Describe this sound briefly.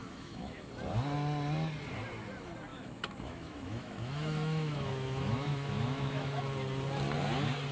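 Chainsaw running at high revs while cutting.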